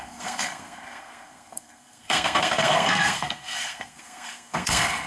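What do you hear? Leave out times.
Enameled cast-iron skillet and lid clattering as the pan is pulled from an oven rack and set down on a glass-top stove.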